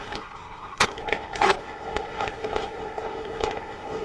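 A folded sheet of paper being opened and handled, with a few sharp crackles, over steady held tones.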